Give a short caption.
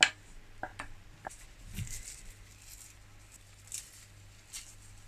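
Kitchen handling sounds as soup is served into a ceramic bowl.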